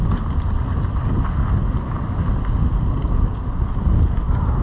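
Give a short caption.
Wind buffeting an action camera's microphone while riding a mountain bike down a dirt track, with the tyres rumbling over packed dirt and gravel and scattered knocks and clicks from the bike.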